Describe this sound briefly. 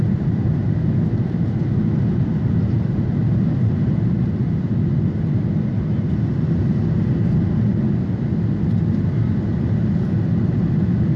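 Cabin noise of a Ryanair Boeing 737 on approach with its flaps extended: a steady low rumble of jet engines and rushing air, heard from inside the cabin, with a faint high whine above it.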